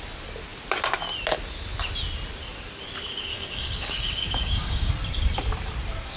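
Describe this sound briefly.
Birds chirping throughout, with about a dozen sharp knocks and clicks scattered through it as a knife cuts into pumpkins on a wooden stump.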